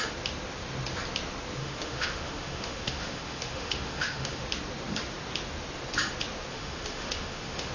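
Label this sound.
kinetic sculpture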